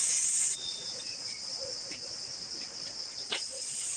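A loud, high steam hiss from a kettle on a wood fire stops abruptly about three-quarters of a second in. It leaves a cricket's steady, high, pulsing trill, with a single sharp click near the end.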